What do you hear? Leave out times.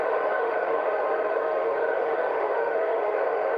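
Diesel engine sound from sound-equipped model locomotives, SoundTraxx Tsunami decoders playing through their small onboard speakers: a steady, tinny engine drone with no deep bass as the units run.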